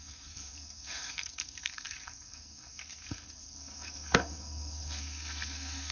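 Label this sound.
spray can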